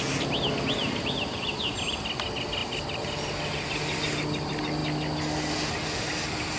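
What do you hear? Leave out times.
Outdoor insect chorus of crickets or cicadas: a steady high-pitched drone.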